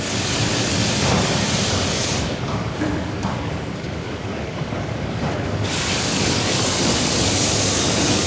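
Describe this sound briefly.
Factory lamination-line machinery running with a steady low rumble, overlaid by two long stretches of loud hissing.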